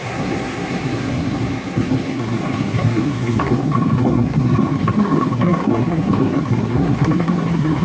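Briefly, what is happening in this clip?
Water rushing along a mill channel.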